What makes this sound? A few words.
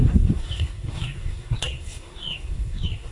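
chick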